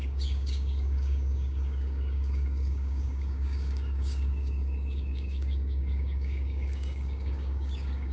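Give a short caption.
Small birds chirping in short scattered calls over a steady low rumble.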